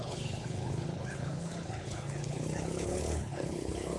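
A motor vehicle engine running steadily, most likely a motorcycle, with people's voices over it.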